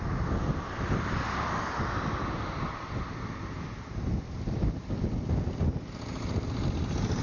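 Engines of a convoy of military trucks and escort motorcycles approaching along a road, with wind buffeting the microphone. The traffic noise swells with a brighter hiss near the end.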